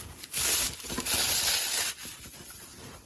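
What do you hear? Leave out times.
Crocheted raffia yarn crinkling and rustling in irregular bursts as a bodkin and a cord are worked up and down through the stitches and pulled through.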